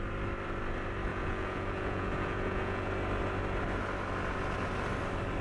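Motorcycle engine running steadily while riding at an even pace, mixed with wind and road noise.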